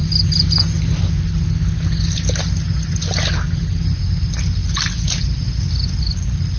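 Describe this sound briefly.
Shallow muddy water trickling and sloshing, with scattered small splashes and squelches from feet and hands working in wet mud. Underneath is a steady low rumble.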